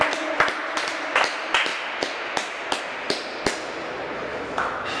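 Audience applauding, with one person's sharp claps close by at about three a second that stop about two-thirds of the way through.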